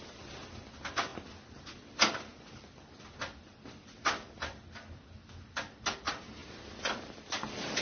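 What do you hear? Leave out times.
Wood fire crackling inside a closed wood-burning camping stove.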